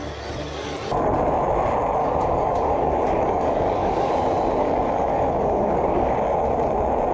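An RC crawler truck driving through a muddy water rut, heard from a GoPro mounted under its chassis: a loud, muffled rumble of splashing water and drivetrain that starts abruptly about a second in.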